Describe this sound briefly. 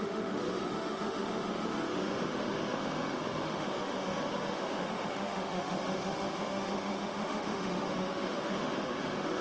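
RC model wheel loader with its engine running steadily, shifting slightly in pitch and level as it drives and works.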